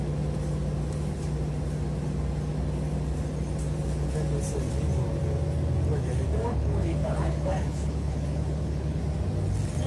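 Interior of a moving city transit bus: the engine and drivetrain running with a steady low drone and a faint steady whine over road noise. Faint voices of other passengers come through partway in.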